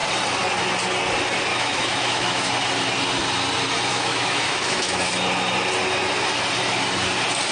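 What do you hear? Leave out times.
Kenmore upright vacuum cleaner running over carpet, its motor droning steadily and the suction noise swelling and easing as it is pushed back and forth.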